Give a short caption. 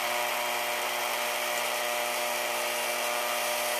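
Lionel operating sawmill accessory running, a loud, steady mechanical buzz with an even hum as its mechanism carries the logs along the platform.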